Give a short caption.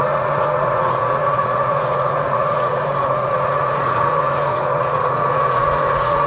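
Small motorboat's engine running steadily across the water, a constant drone whose pitch wavers slightly.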